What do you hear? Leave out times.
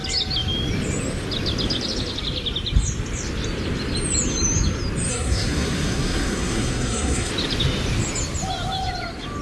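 Several wild birds singing and calling in short chirps and trills, over a steady low rushing background noise.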